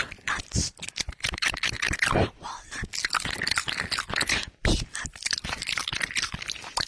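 ASMR mouth sounds pressed right against the microphone: a quick, irregular run of wet clicks and smacks from lips and tongue on the microphone's padded cover, with short pauses.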